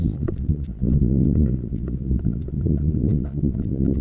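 Wind buffeting the camera's microphone: an uneven low rumble that rises and falls in gusts, with a few faint knocks from the camera being handled.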